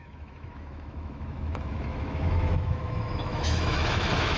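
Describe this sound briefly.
Aerial fireworks bursting overhead.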